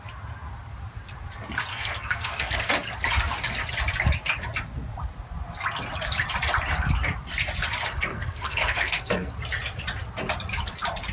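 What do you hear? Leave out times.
A duck bathing in a tub of water, splashing in several bouts with drips and small slaps of water between them.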